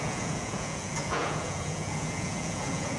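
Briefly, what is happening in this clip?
Electric drive of a monorail hay crane running steadily as its trolley carries a grab full of hay along the overhead rail: a steady hum with hiss.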